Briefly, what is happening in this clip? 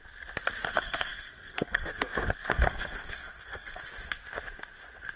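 Footsteps through dry fallen leaves and brush: irregular rustling and crackling.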